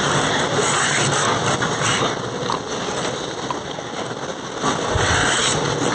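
A hand rubbing and scratching a short-haired dog's head and ears, giving a soft rustling of fur close to the microphone. There are louder scuffs about half a second in and again near the end.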